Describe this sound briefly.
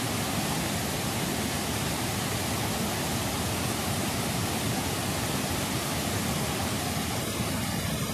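Fast white water rushing steadily down a steep cascade, a dense even noise.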